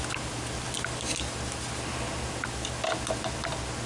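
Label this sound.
handling noise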